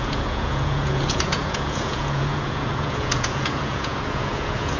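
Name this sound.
torque wrench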